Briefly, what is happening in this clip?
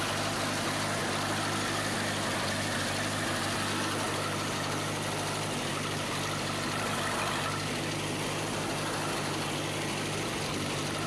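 Allis-Chalmers farm tractor engine running steadily while towing a log across a field.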